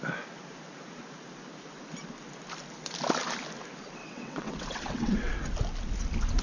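Stream water splashing: a short splash about three seconds in, then louder, continuous sloshing and rumble close to the microphone through the second half.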